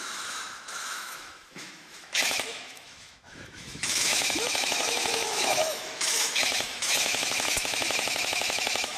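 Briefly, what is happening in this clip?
Airsoft gun firing on full auto, a rapid even rattle of shots.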